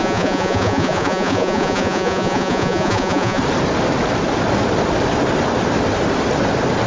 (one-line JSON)
{"title": "cascade de langevin, ile de la reunion", "date": "2010-08-01 10:59:00", "description": "cascade de langevin plan densemble", "latitude": "-21.31", "longitude": "55.64", "altitude": "396", "timezone": "Indian/Reunion"}